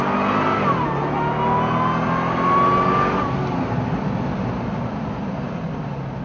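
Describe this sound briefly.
Supercharged V8 of a Geiger-tuned Corvette C6, heard from inside the cabin at speed, pulling steadily with a high supercharger whine slowly rising in pitch.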